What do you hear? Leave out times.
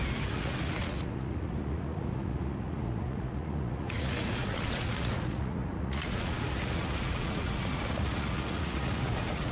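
The drivetrain of a LEGO Technic remote-control car, two Power Functions L-motors driving through a gear reduction, whirring in spurts that start and stop several times, with the plastic chassis rattling and clicking as it rolls over asphalt and brick pavers.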